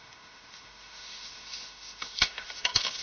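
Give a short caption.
Scraping and rustling from a sewer inspection camera's push cable being drawn off its reel.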